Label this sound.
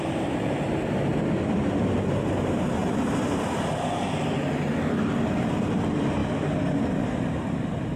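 diesel railcar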